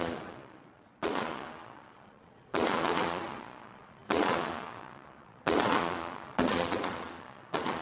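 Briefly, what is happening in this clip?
Gunshots in an indoor shooting range.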